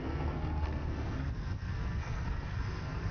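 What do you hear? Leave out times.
Heavy wind rumble on the microphone of a camera on a moving vehicle, with road and engine noise underneath.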